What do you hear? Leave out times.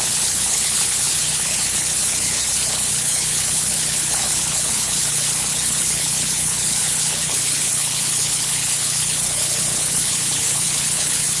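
Motorized corn sheller running steadily as cobs are fed in: a loud, even rushing hiss over the low hum of its motor.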